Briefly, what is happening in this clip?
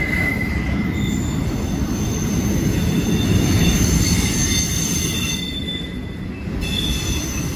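Freight train rolling past with a steady low rumble.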